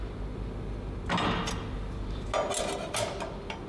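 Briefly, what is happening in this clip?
Irregular sharp metallic clicks and knocks, about ten in all, from small steel sheet parts being handled and set down.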